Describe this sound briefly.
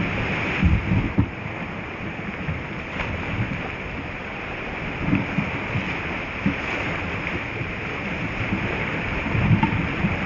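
Sea surf surging and washing around rocks as a sea kayak is paddled through, with wind buffeting the camera microphone in irregular low gusts.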